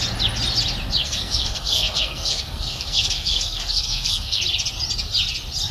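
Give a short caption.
Many small birds chirping continuously in a dense, rapid twitter, over a low steady hum.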